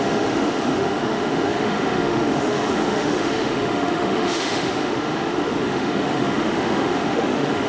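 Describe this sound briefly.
DCZ70 flatbed cutting machine running while its oscillating-knife head cuts a sheet: a steady mechanical whir.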